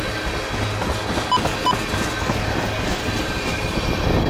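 Freight train of tank cars rolling past at track level: steady rumble of steel wheels on the rail with light ticking, swelling louder as a set of trucks passes close near the end. Two short beeps about one and a half seconds in.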